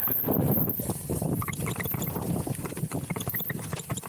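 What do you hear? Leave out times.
Downhill mountain bike rolling fast over a rough dirt trail.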